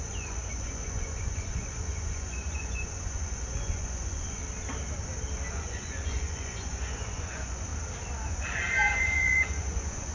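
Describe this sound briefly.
Low steady rumble of a diesel locomotive.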